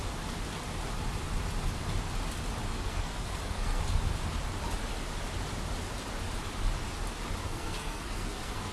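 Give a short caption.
Steady rain falling on pavement and parked cars.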